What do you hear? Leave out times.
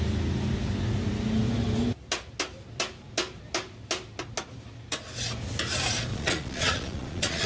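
Meat and tomato gravy sizzling on a large flat griddle over a steady low rumble.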